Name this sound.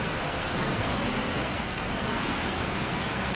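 engine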